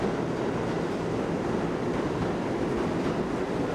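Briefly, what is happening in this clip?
New York City subway trains running through the underground station: a loud, steady rumble of steel wheels on rail.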